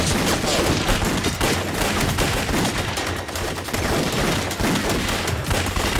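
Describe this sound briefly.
Dense, continuous gunfire from many guns at once: a battle fusillade of rapid overlapping shots.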